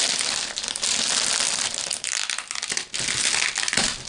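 Clear plastic wrapping crinkling and crackling as hands pull it off a packaged bag, with a sharper crackle near the end.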